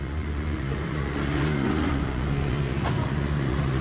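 A motor vehicle engine running steadily, a low rumble that grows a little louder about halfway through, with one brief click near the end.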